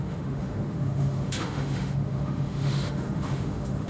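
Steady low hum of a small meeting room's background noise, with two brief sharp sounds, one about one and a half seconds in and one about three seconds in.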